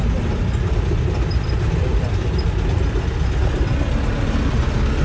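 Steady low rumble of a van on the move: road and wind noise heard from inside the vehicle.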